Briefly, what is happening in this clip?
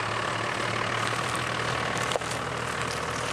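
Toyota 60 series Land Cruiser's 12H-T turbo-diesel engine running steadily on a dirt track.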